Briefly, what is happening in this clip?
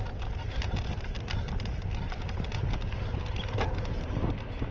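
Heavy wind rumble on the microphone, with dense crackling and rattling clicks all through.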